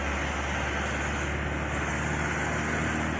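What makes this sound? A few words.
motorhome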